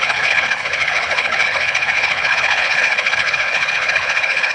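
Heavy electric drill running steadily as it spins a hone inside a Massey Ferguson 385 engine's cylinder liner, polishing the bore: a continuous grinding whir with a fast rattle.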